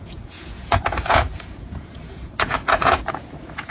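Steel hand tools clinking and knocking together as they are handled: a pair of metal clicks about a second in, the loudest just after, then a quick cluster of clicks around three seconds and one more near the end.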